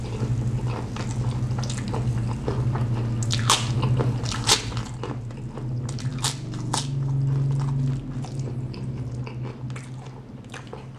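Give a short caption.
Close-miked wet chewing and lip smacking of someone eating spicy squid, petai beans and rice with his hands, made up of many sharp wet clicks.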